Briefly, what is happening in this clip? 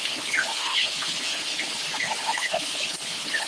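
A kitchen knife slicing fresh ginger on a wooden chopping board, giving soft, irregular cutting taps. Behind it is a steady outdoor hiss with many short, high chirps scattered throughout.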